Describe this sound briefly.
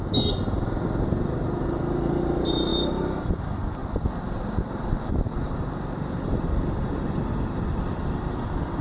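Riding a motorcycle through city traffic: the engine runs under a steady rush of road and wind noise, with wind buffeting the microphone in irregular gusts.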